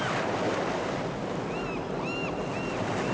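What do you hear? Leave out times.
Sea waves surging.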